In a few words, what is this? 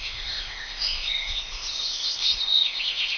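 birds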